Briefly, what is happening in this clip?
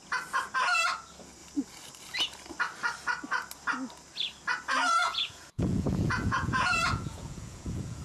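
Chicken clucking over and over in short quick runs.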